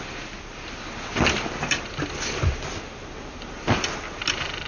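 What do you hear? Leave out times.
Handling noise: a few sharp clicks and knocks, with a low thump between them, over faint hiss, as the jackets and hangers are moved about.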